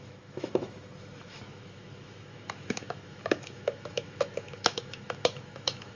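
A spatula scraping and knocking against the inside of a blender jar as thick hummus is worked out onto a plate: a run of quick, light clicks that starts about two and a half seconds in.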